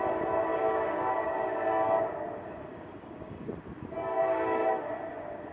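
Air horn of an approaching Norfolk Southern freight locomotive, sounding several notes at once in three blasts: a long one, a short one about three and a half seconds in, and a third starting near the end.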